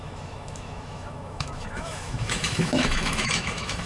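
Rustling handling noise with one sharp knock about three seconds in, as equipment on the tabletop is picked up and moved.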